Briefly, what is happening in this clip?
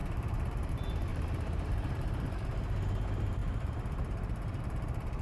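Riding noise on a modified Hero Splendor Plus motorcycle: steady wind rush on the microphone with the engine running underneath, heavy in the low end and without breaks.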